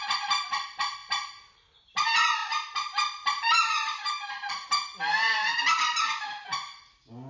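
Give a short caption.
Acrylic goose calls blown to imitate white-fronted geese. There are several runs of fast honks and clucks with short pauses between them.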